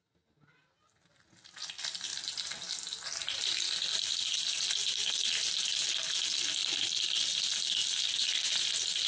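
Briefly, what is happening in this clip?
Chopped green chillies sizzling and crackling in hot oil with mustard seeds and cumin in a small tadka pan.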